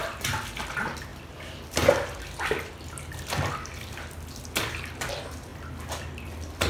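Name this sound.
bathwater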